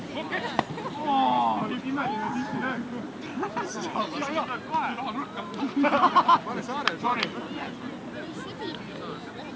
Stroomi Beach Tallinn, binaural
recording from the Sonic Surveys of Tallinn workshop, May 2010